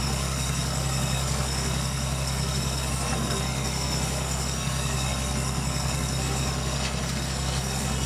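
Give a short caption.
Tracked rice combine harvester's diesel engine idling steadily.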